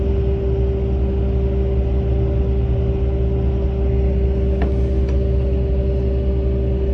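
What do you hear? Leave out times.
Steady mechanical drone: a low rumble with a constant hum on top, holding the same level throughout.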